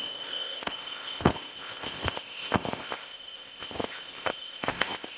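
Insects shrilling in a steady, high-pitched drone, with a dozen or so sharp clicks and snaps at irregular intervals.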